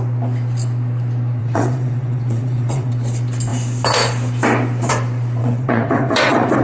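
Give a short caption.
A kitchen knife striking a plastic cutting board while mangoes are cut.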